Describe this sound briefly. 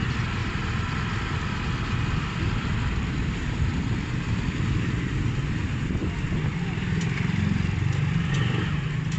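A motor vehicle's engine running steadily while driving, with road and wind noise.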